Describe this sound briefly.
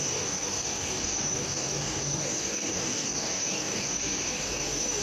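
Steady din of running factory machinery around a dual-extruder plastic extrusion line, with a thin, steady high whine over it.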